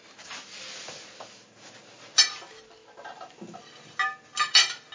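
Charger plates handled and set down on a dining table: a soft rustle, then a few sharp clinks and clatters, most of them bunched together near the end.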